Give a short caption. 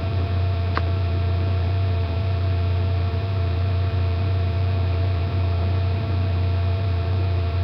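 Steady low electrical hum with a faint even hiss, the noise of a webcam's built-in microphone.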